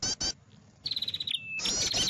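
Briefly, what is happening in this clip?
Bird-lure recording of ashy tailorbird calls: rapid, high trilling phrases repeated again and again over a steady high-pitched tone. The loop breaks off briefly and suddenly several times.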